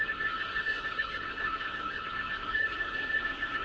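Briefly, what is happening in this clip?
Radioteletype (RTTY) signal from a NASA Marine HF3 shortwave receiver's speaker. It is a continuous warble between two steady tones about 450 Hz apart, the mark and space of the frequency-shift keying, over a hiss of shortwave noise.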